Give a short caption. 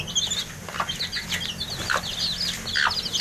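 A brood of 18-day-old village chicks peeping in a steady stream of quick, high-pitched cheeps.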